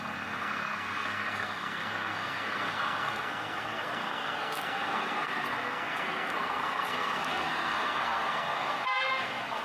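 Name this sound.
car horn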